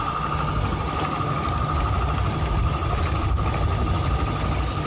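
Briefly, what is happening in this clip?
Garden-railway model train rolling past, the coaches' wheels rumbling steadily on the track.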